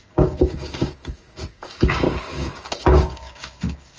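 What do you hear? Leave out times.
A deck of tarot cards being handled and squared up in the hands: scattered taps and rubbing of card edges.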